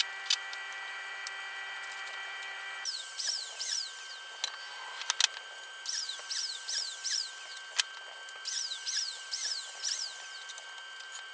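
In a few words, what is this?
power tool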